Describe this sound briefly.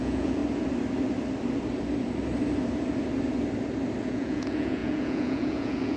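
Steady rumble of a freight train of tank wagons rolling slowly through a station.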